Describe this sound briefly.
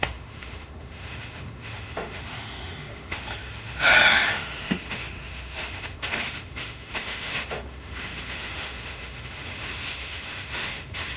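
Clear plastic bag around a chapati roll rustling and crinkling as it is handled.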